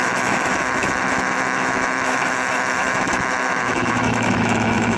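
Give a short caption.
Scooter engine running while riding, with wind and road noise.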